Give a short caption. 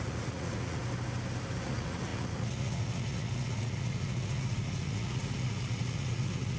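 Steady drone of a tractor-drawn John Deere 360 combine threshing, its machinery driven by the pulling Case IH 1056 XL tractor's diesel engine, with a strong low hum throughout.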